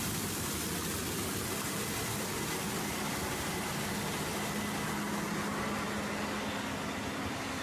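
Combine harvester with an 8-row Drago GT corn head running through standing dry corn: a loud, steady machine drone over a dense hiss, with a faint high whine in the middle seconds.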